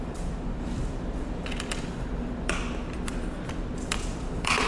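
Hands handling an open plastic Blu-ray case and its disc: scattered light clicks and taps, one sharp click a little past halfway, and a louder cluster of clicks near the end.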